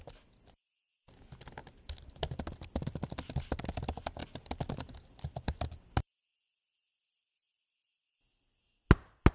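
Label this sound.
keyboard typing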